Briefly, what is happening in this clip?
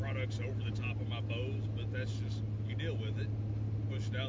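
Steady low drone of a semi truck's diesel engine and road noise heard inside the cab, with a man's voice talking on and off over it.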